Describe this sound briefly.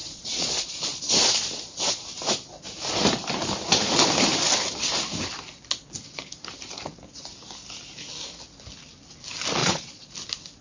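Large dry banana leaves rustling in short irregular bursts as they are handled and shaken out.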